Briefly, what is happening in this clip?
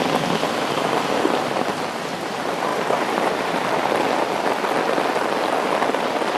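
Heavy tropical rain falling steadily on pavement and road, an even, unbroken hiss.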